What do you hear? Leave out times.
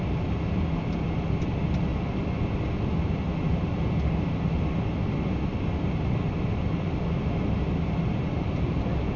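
Steady flight-deck noise of a Boeing 767-300ER in its climb after takeoff: an even rush of air with a constant low engine hum and a thin, steady high tone, unchanging throughout.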